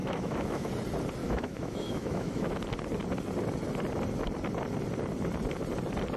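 Wind rushing over the microphone of a motorcycle riding at a steady speed, with the bike's running and road noise beneath it.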